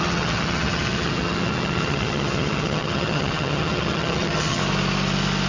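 John Deere 5310 tractor's three-cylinder diesel engine running at a steady speed, a loud even drone with no change in pitch.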